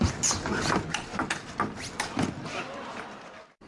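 Table tennis rally: the ball clicking sharply in quick succession off the bats and the table, a dozen or so hits over about two and a half seconds. Then a short lull, with crowd noise beginning to swell at the very end.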